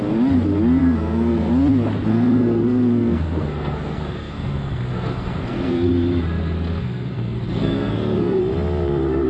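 Kawasaki KX85's single-cylinder two-stroke engine under way, its revs rising and falling again and again as the throttle is worked.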